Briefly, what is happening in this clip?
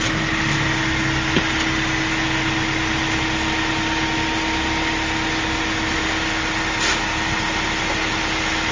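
Steady drone of running industrial machinery or an idling engine: a constant hum over a low rumble.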